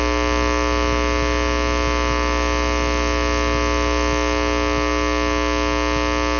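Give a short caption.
Steady electrical mains hum: a low, unchanging buzz with many evenly spaced overtones, and no other sound over it.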